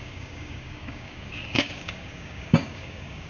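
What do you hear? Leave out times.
Handling noise from cordless power tools on a wooden workbench: four sharp knocks and clicks.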